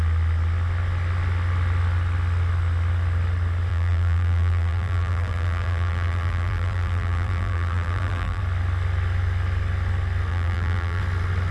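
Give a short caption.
Vittorazi Moster 185 two-stroke single-cylinder paramotor engine and propeller running steadily in flight, a loud steady drone.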